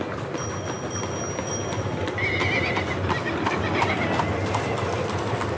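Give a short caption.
Street full of horse-drawn carriages: many horses' hooves clip-clopping over each other at an uneven rhythm.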